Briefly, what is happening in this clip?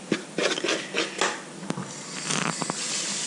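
Hands mixing flour and water into a stiff dough in a bowl: irregular squishing, scraping and light clicks.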